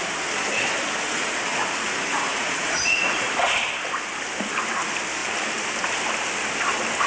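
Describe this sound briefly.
Water pouring steadily from a spout into a hot-spring bath pool, a continuous splashing rush like a small waterfall.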